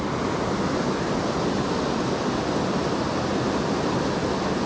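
Mountain trout stream rushing over rocks and a small cascade: a steady, even sound of running water.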